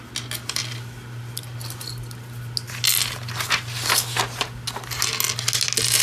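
LEGO pieces being handled and pressed into place: small plastic clicks and clatters, in a busy stretch about three seconds in and again near the end.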